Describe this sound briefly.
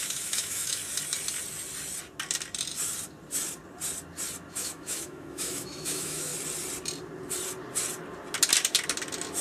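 Aerosol spray paint can hissing in rapid short bursts.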